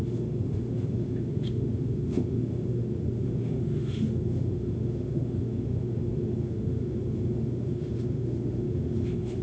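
A steady low drone with one held tone runs throughout. Over it come a few faint, short clicks of metal carbine parts (receiver, recoil spring and guide rod) being handled on a towel.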